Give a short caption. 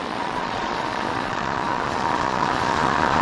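A vehicle passing on a wet road.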